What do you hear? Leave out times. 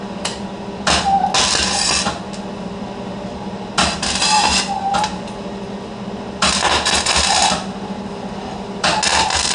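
Electric arc welder welding pipe: a run of short bursts of sizzle.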